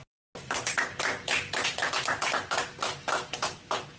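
A small group clapping hands, irregular claps several a second, starting about half a second in after a brief cut in the sound.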